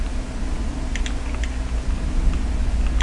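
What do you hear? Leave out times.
Irregular, scattered clicks of a computer mouse and keyboard as anchor points are clicked and dragged with the Control key held, over a steady low hum.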